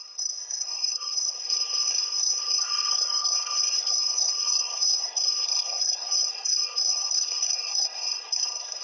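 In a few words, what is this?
cricket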